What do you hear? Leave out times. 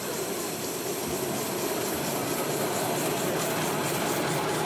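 7¼-inch gauge miniature steam locomotive and its loaded passenger carriages approaching and running past, growing steadily louder.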